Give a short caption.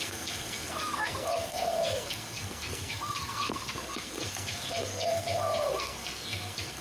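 Forest ambience.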